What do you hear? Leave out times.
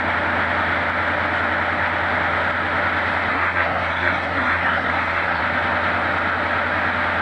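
Class 55 Deltic locomotive's Napier Deltic two-stroke opposed-piston diesel idling steadily while the locomotive stands, with only one of its two engines running. The deep hum and hissing drone stay even throughout.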